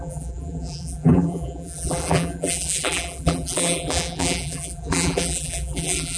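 An aluminium cake tin full of batter knocked down on a stone countertop again and again to settle the batter: about eight sharp knocks, several in quick succession near the middle.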